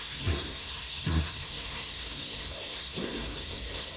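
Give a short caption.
Corn kernels frying in a covered wok on a gas stove, a steady sizzling hiss, before the popping starts.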